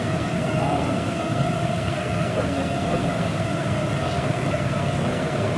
Between some old abandoned salt marshes, a mosquitoes cloud. More exactly, it's a gnat cloud, carried away by the wind.
Les Portes-en-Ré, France, 21 May 2018